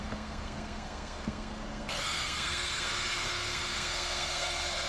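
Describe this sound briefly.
Steady low rumbling background with a few light knocks.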